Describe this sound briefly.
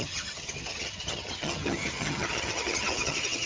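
Remote-control Grave Digger monster truck's electric motor whining, rising and falling with the throttle, over a dense crackle of tyres and clatter on snow as it drives and crashes into the toy trucks.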